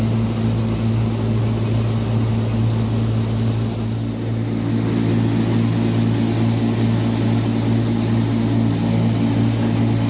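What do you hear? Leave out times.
Tractor-driven Punni back-to-back multi-crop thresher running steadily under load, a constant engine and drum drone with a strong low hum.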